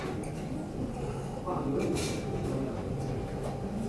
Below the lounge where this was recorded, there was a pianist playing live and a water feature. You can hear the sounds of the piano drifting up to where we sat; the view across the city from so high was so amazing I decided to just sit and look and listen (and record). The cooking sounds are coming from the Molecular Tapas Bar where micro-gastronomic treats are served each night to small groups of just 8 people at a time. You can also hear other people talking, drinks being served, and something of the high-glass/plush-lined interior of this insanely opulent place.
14 February 2017, 20:40